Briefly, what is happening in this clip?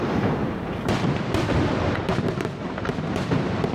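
Fireworks display in a rapid barrage.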